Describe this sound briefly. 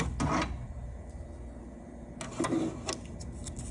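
Handling noise of small objects.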